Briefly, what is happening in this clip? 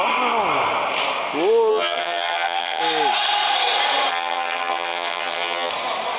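Players and spectators shouting and calling out in an echoing sports hall, with a few sharp ball kicks or bounces on the hard floor.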